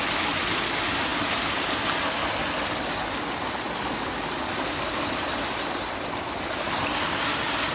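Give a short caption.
Muddy irrigation water rushing fast down a narrow concrete-lined field watercourse: a steady gushing flow.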